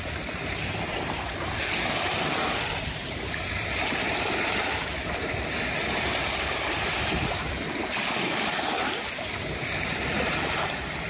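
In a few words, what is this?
ocean waves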